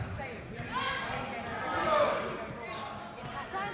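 Players shouting as a dodgeball game opens, with balls thudding and bouncing on a hardwood sports-hall floor, several sharp impacts through the shouts.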